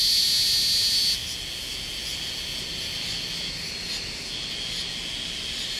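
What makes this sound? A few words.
hiss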